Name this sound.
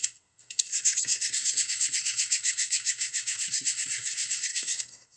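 wind-up toy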